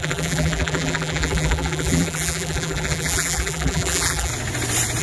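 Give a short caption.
Diesel engine of heavy farm or earth-moving machinery idling steadily: an even low hum with a hiss over it.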